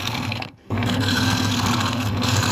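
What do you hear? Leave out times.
Scroll saw running with a steady buzz as its blade cuts wooden gear blanks.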